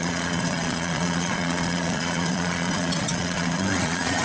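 Electric stand mixer running steadily, whisking egg whites, with a constant motor hum. About three and a half seconds in it jumps to a louder, higher hum.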